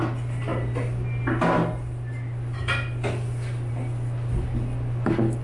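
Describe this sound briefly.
Plates and utensils clattering as food is dished up at a kitchen counter: a few sharp knocks.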